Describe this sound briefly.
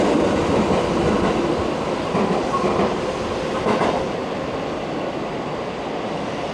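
Electric multiple-unit train pulling away and accelerating past, its traction-motor whine rising steadily in pitch over rolling and wheel noise.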